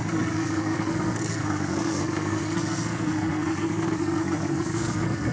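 The boat's motor running with a steady, even hum.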